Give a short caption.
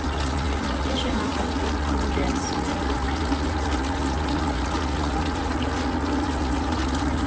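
Tomato spaghetti sauce boiling hard in a frying pan, thick bubbles popping steadily, over a constant low hum.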